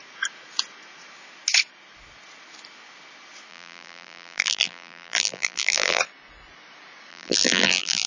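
Small plastic Mini Brands miniatures being handled and put away into a storage box: a few light clicks, then three louder bursts of rattling and rustling in the second half.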